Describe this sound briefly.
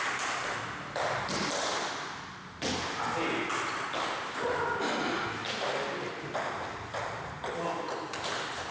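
Table tennis rally: the ball clicking off the paddles and the table in a quick, steady run of hits, with short pauses between points.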